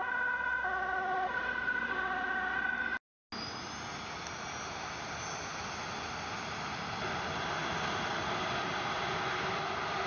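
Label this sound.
ambulance siren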